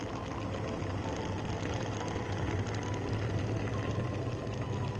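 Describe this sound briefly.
N-scale model train running on the layout's track: a small electric motor whirring steadily with a low hum and light clicking from the wheels on the rails, growing a little louder as the train nears.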